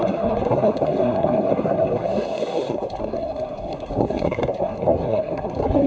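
Underwater bubbling and gurgling, a dense irregular crackle that eases off briefly in the middle and picks up again.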